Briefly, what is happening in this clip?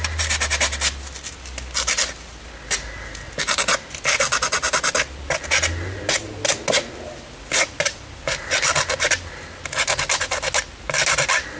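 Sandpaper rubbing against the plastic housing of a Wahl Sterling 2 Plus hair trimmer, sanded by hand in irregular strokes.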